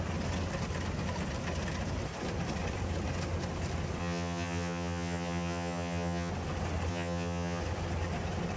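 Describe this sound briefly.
Kubota DC105X combine harvester running steadily: a loud, unchanging deep diesel drone under a wash of mechanical noise from the working machine.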